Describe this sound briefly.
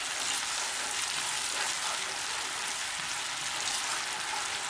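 Garlic and onion sauce sizzling steadily in a frying pan as it is stirred with a wooden spatula and reduces to thicken.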